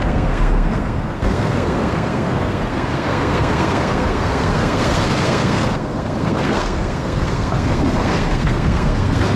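Breaking surf and white water splashing against a plastic sit-on-top kayak's hull as it is paddled out through the shore break.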